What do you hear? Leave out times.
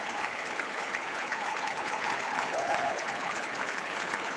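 Audience applauding: steady, dense clapping from a large seated crowd.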